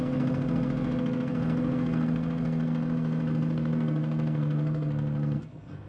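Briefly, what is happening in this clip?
International 9400 truck's diesel engine running steadily under load, heard inside the cab.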